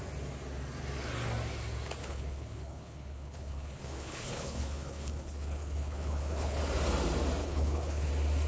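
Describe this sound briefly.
Mechanical working noise around a truck's chassis linkage.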